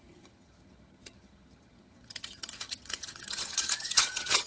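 A plastic trading-card pack wrapper being torn open and crinkling, starting about halfway through and getting louder toward the end. Someone whistles a few notes near the end.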